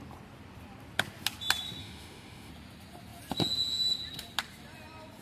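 Referee's whistle in a kabaddi match: a short blast about two seconds in, then a longer steady blast of just under a second. A few sharp cracks come around them, mostly just before each blast.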